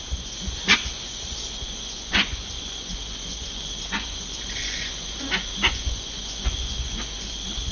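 Rainforest ambience: a steady high insect chorus, with a few short sharp clicks or snaps scattered through it.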